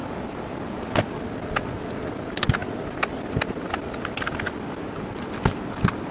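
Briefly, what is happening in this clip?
Plastic keycaps clicking and tapping as round typewriter-style caps are picked up and pressed onto a mechanical keyboard's switch stems.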